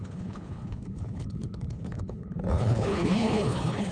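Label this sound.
zipper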